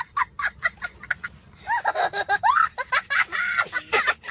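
Young child laughing hard: first a quick run of short 'ha' bursts, about five a second, then after a brief pause longer, high-pitched laughs that rise and fall.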